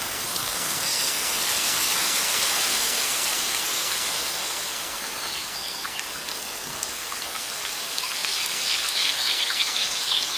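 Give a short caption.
Steady hiss of running or falling water, like a forest stream or rain.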